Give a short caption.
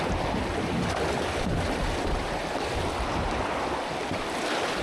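River water moving and splashing around a kayak, with wind buffeting the microphone in uneven low gusts.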